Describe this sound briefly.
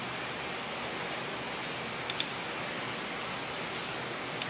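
Computer mouse button clicks.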